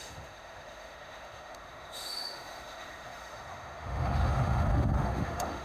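Train of vans rolling across a railway girder bridge, heard at a distance: a faint even rolling noise with a brief high wheel squeal about one and a half seconds in. From about three and a half seconds in, a louder, uneven low rumble takes over.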